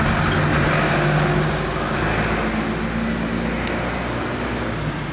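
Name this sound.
electric train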